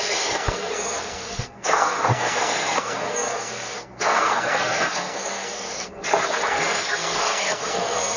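Plasma cutter torch on a CNC table hissing steadily with its arc and air flow as it cuts steel plate. The hiss cuts out briefly three times, roughly every two seconds.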